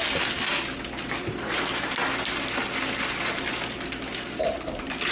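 Plastic wrappers crinkling and rustling while a gingerbread house kit is unpacked, with a cardboard box being opened; a few sharper crackles stand out.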